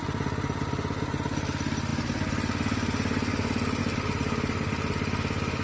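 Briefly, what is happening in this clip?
Small single-cylinder gasoline engine fitted in a golf cart, running steadily at a low speed, its pitch rising and falling slightly a few times.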